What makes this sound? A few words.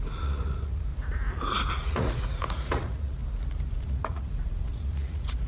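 chopsticks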